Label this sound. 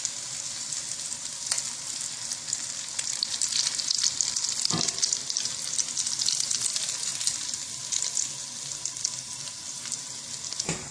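frying food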